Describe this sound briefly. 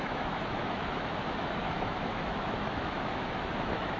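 Creek water running, with a thin stream of water falling and splashing into a shallow rocky pool: a steady, even rushing.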